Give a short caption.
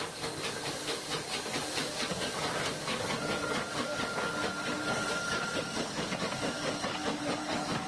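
An industrial saddle-tank steam locomotive working a passenger train past at close range.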